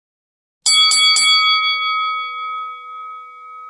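Bell-like chime struck three times in quick succession about a second in, then ringing on and slowly fading away.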